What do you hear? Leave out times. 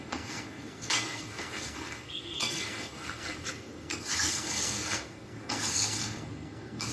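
Metal spatula stirring and scraping chicken pieces in onion, ginger-garlic and tomato paste around a metal kadai, in repeated strokes with a soft frying sizzle and occasional sharp clinks of metal on the pan.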